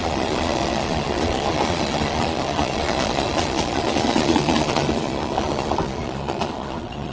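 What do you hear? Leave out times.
Covered hopper cars of a fast freight grain train passing at speed: a steady rumble with the clatter of steel wheels on the rails.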